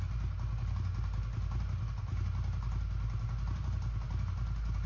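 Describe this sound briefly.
Ducati Scrambler's air-cooled L-twin engine, breathing through an Akrapovic stainless exhaust with twin conical mufflers, starts up and runs steadily for a long stretch.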